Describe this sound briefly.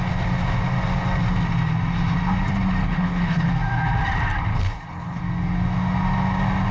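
Mazda MX-5 race car's four-cylinder engine running hard under load, heard from inside the cockpit.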